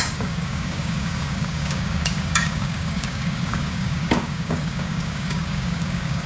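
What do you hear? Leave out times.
Kitchen cooking sounds: a metal pot and utensils clinking and knocking at irregular moments over a steady low rumble.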